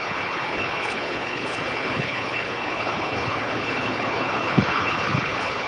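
Boeing 747's jet engines running at low taxi power: a steady rushing noise with a thin high whine over it.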